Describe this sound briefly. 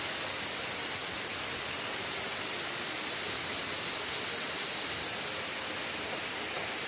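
Waterfall: the steady rush of water cascading down a rock face.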